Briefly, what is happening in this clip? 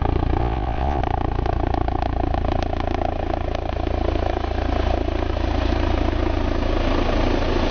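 Eurocopter EC135 rescue helicopter coming in to land.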